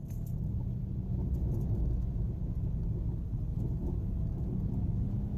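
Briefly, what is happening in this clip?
In-cabin sound of a 2014 Subaru XV Crosstrek's flat-four driving on a dirt road: a heavy rumble of tyres over dirt and gravel under the engine's hum, which rises and falls gently for a while. Light clinking and rattling from the interior runs through it.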